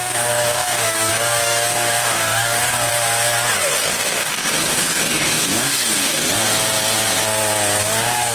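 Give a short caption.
Large two-stroke chainsaw held at full throttle, ripping lengthwise through an oak log in an Alaskan chainsaw mill.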